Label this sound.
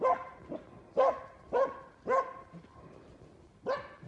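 dog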